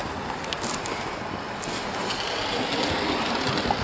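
Hornby Maunsell S15 OO gauge model steam locomotive running along the track: a steady rolling noise with scattered small clicks, slowly getting louder.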